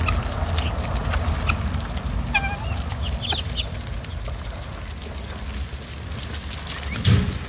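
Hens clucking, a few short calls in the first half, with a low thump near the end.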